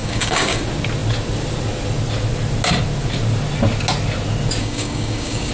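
A few sparse, sharp clicks and light knocks of metal kebab skewers being handled and laid on a tray, the loudest a little after two and a half seconds in, over faint room hum.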